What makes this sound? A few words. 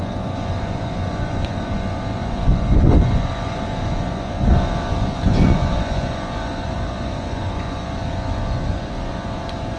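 machine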